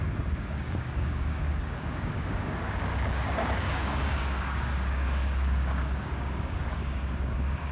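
Steady rumble of road traffic, with a louder vehicle passing about three and a half to four and a half seconds in.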